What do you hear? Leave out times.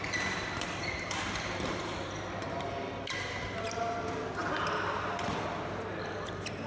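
Badminton rally in a large hall: rackets hitting the shuttlecock, sharp cracks at irregular intervals over a bed of voices.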